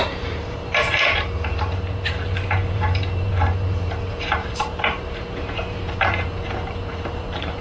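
Scattered light clicks and knocks as the pressure-washer pump is handled and seated against the engine, the strongest about half a second and a second in, over a faint steady low hum.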